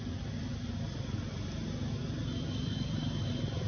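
An engine running off in the background, a low steady hum that grows gradually louder.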